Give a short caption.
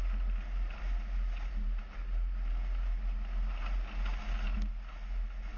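Car driving steadily along the road, heavy wind rumble on an outside-mounted camera's microphone over a continuous engine and tyre drone.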